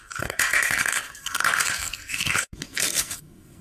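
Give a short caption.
Close-miked chewing and crunching of food.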